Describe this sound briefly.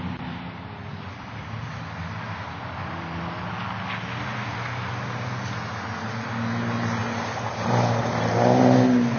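Opel Omega race cars' engines running hard as they lap the track.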